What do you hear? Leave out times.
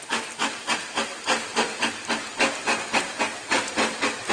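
Narrow-gauge steam tank locomotive approaching under power, its exhaust chuffing in an even beat that grows steadily louder as it nears.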